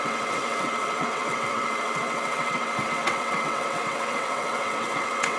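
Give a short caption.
KitchenAid Professional 5 stand mixer running steadily.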